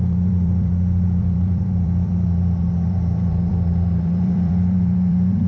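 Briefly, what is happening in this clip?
Beaver RX 550 ultralight's two-stroke engine and pusher propeller running steadily in flight.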